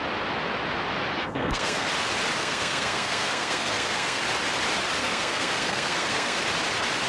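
Loud hiss of analog video static, the noise that goes with a snowy, unrecorded picture. It starts abruptly, turns brighter and harsher about one and a half seconds in, and cuts off suddenly near the end.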